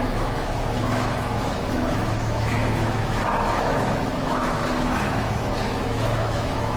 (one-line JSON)
{"title": "water reservoir - KODAMA document", "date": "2009-10-20 13:05:00", "description": "the sound inside of the village water reservoir - above la pommerie, france - recorded during KODAMA residency September 2009", "latitude": "45.68", "longitude": "2.14", "altitude": "783", "timezone": "Europe/Berlin"}